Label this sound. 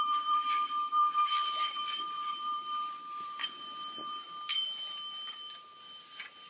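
singing bowl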